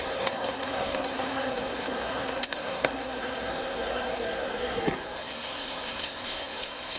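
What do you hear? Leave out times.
TIG welding arc burning steadily as a rose joint is welded onto a square steel tube: an even hiss with a faint hum.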